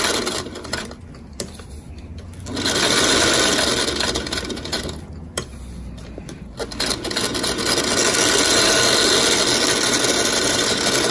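Vintage Singer sewing machine stitching along the curved outline of an appliqué shape. It runs in three spells, stopping briefly twice, with a sharp click at the second stop.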